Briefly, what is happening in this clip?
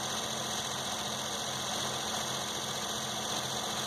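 Antique circular sawmill running steadily: the engine that drives it and the spinning saw, with an even low pulsing and no cut being made.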